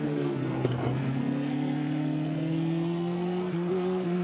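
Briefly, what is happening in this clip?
Race touring car engines at full throttle on a hillclimb: an NSU TT revs hard past and away.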